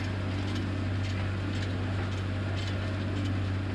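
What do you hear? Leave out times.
Tractor-drawn zone builder (subsoiler shank and rolling basket) ripping through thick wheat cover-crop residue: a steady low drone of the tractor and implement under dense crackling and clicking of straw and soil against the steel.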